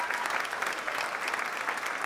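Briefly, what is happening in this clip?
Audience applauding.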